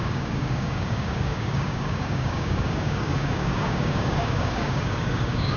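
Steady city street traffic: a continuous low hum of passing motorbikes and cars.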